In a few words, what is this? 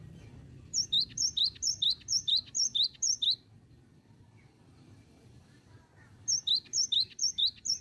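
cinereous tit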